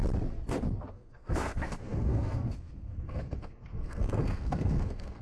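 Cabin sound of a BMW M4 rolling over in a crash: a loud, continuous rumble with repeated bangs and thuds as the car's body strikes the ground.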